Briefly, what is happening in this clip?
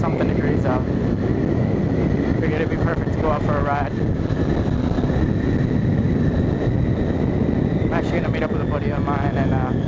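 2012 Triumph Daytona 675's three-cylinder engine pulling the motorcycle along at street speed.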